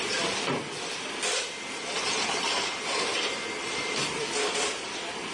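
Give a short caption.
DASWELL BMM 4-26 automatic hollow-block machine running: a steady mechanical clatter with sharp metal clanks at irregular intervals, about eight of them, as a pallet of freshly pressed concrete blocks is pushed out onto the conveyor.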